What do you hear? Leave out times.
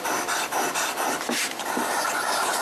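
Cross Apogee fountain pen nib scratching across paper in quick back-and-forth zigzag strokes, with two soft ticks along the way. The nib has just been tuned to write wetter and still gives a slight feedback on the paper.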